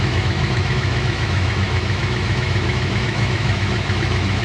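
Pontiac GTO's LS V8 idling steadily.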